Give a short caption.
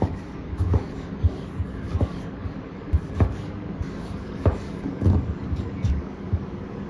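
Kitchen knife cutting a tomato into chunks on a wooden cutting board.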